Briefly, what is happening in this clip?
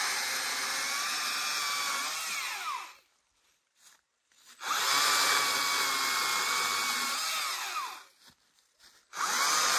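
Stihl MSA 300 battery chainsaw cutting dry wood in Eco mode, its reduced chain-speed setting.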